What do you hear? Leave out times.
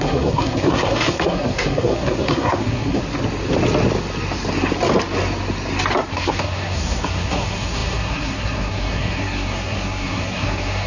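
Heavy diesel engine of a JCB 3DX backhoe loader running steadily while it works.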